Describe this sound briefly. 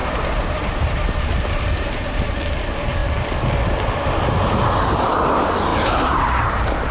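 Wind buffeting an action camera's microphone while riding a bicycle, with road traffic going by alongside.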